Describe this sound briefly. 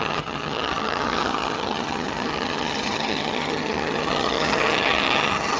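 LNER A1 class 4-6-2 steam locomotive 60163 Tornado approaching at speed with its train.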